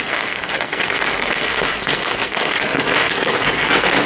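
Plastic packaging bag crinkling and rustling as a parcel is unwrapped by hand, with many small crackles.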